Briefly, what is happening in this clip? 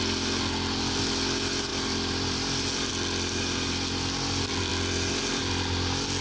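Two-stroke brush cutter with a nylon-line head running steadily at cutting speed while trimming grass and weeds, its engine pitch wavering slightly as it meets the growth.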